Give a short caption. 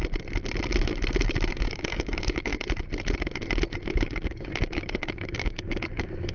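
Moped engine running as it rides over a bumpy dirt track, with wind and jolting noise on the bike-mounted camera's microphone.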